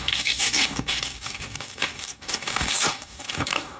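Plastic blister packaging of a carded keychain being worked open by hand: irregular crinkles, snips and clicks of the plastic and card. A sharp click comes about two seconds in and a louder rustle about three seconds in.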